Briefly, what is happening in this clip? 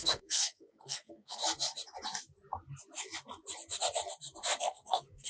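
Fountain pen nib scratching across steno notebook paper as cursive is written, in many short, irregular strokes with brief pauses between words.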